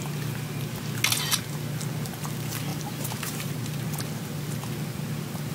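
Tortoise biting and chewing a piece of tomato: scattered small wet clicks, with a brief louder crunch about a second in, over a steady low hum.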